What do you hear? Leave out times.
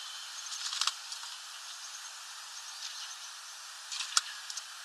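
Great tit bathing in a shallow plastic water dish.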